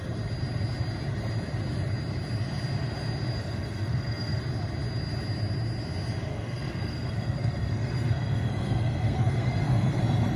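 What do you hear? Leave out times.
Mil Mi-8-type twin-turbine helicopter running on the ground with its main rotor turning: a steady low engine and rotor noise under a thin high turbine whine.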